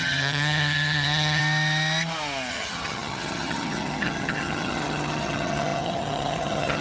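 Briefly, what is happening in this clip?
Chainsaw ripping lengthwise through a thick timber, its motor holding a steady note that dips and recovers as the chain bites into the wood.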